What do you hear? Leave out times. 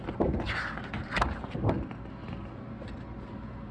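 Paper booklet being handled and its pages turned.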